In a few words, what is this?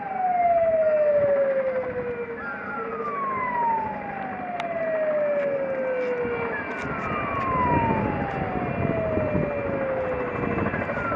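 siren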